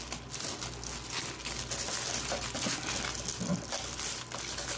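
Thin clear plastic bag crinkling and rustling in the hands as it is pulled off and bunched up, with irregular sharp crackles throughout.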